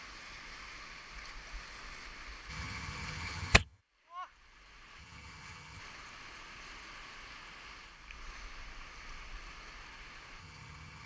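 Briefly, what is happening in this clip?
Whitewater rushing and churning around a kayak running high-water river rapids.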